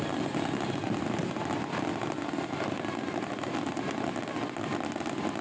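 Dense fireworks barrage: many bursts running together into a steady, loud rumble, with crackling throughout.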